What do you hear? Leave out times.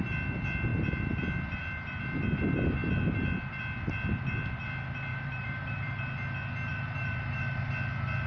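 Grade-crossing warning bells ringing steadily while a BNSF freight train approaches.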